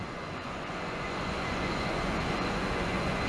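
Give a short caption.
Jet airliner engines running on an airport apron.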